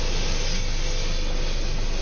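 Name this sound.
aircraft engine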